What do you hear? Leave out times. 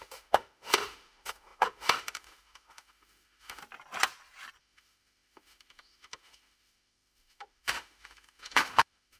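A machete chopping and splitting bamboo: sharp, irregular strikes on the cane, some in quick pairs, with short pauses between groups.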